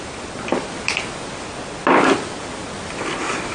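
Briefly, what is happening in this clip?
A handful of short, sharp clicks and knocks as the parts of a hobby rotary tool and its flexible-shaft attachment are handled and fitted together.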